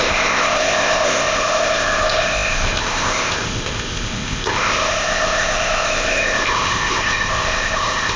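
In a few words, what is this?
winch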